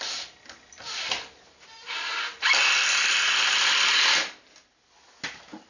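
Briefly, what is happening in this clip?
Power drill working into a pine shelf frame: three short bursts.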